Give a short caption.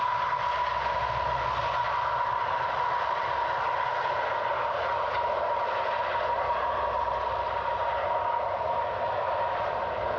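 Lockheed P-3C Orion's four Allison T56 turboprop engines running as the aircraft rolls along the runway after landing, with a steady high-pitched whine over the engine and propeller noise.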